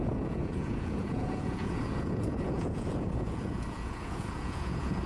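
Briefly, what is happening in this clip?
Sportfishing boat's engine running steadily under way, a dense low drone with water rushing along the hull.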